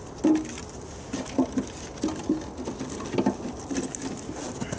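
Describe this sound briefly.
Irregular knocks and clunks of firewood being handled and loaded into a metal wood-burning field stove.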